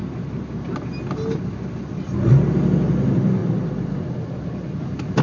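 Nissan Patrol GQ's turbocharged RD28 2.8-litre six-cylinder diesel idling through a 3-inch exhaust with no mufflers, heard from inside the cabin. The low rumble swells louder about two and a half seconds in, and a single sharp click comes near the end.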